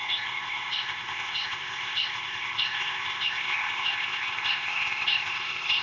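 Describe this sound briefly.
HO-scale Soo Line diesel road-switcher's DCC sound decoder playing a diesel engine through the model's small onboard speaker as it runs.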